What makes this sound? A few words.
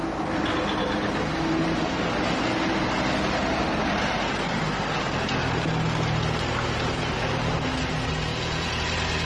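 car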